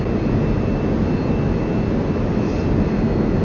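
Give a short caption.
Steady low rumble of a train at the station, with a faint steady high whine over it.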